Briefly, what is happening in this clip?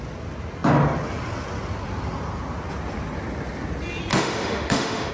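Hollow metal clanks and knocks: empty cooking-oil tins being handled and set down, and a long ladle knocking in a large aluminium cooking pot, about nine strikes at uneven intervals over a steady low rumble.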